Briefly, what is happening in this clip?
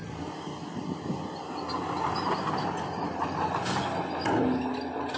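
Heavy earthmoving machinery working.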